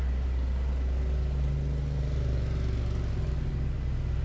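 Alfa Romeo 146 Ti 2.0 Twin Spark four-cylinder engine idling steadily through its twin tailpipes, with a quiet idle. Its exhaust has had the catalytic converter removed and the middle section replaced with a straight pipe.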